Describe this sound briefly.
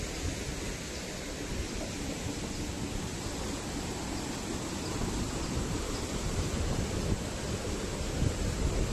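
Steady rush of a fast mountain stream tumbling over boulders.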